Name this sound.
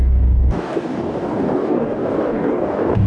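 ship engine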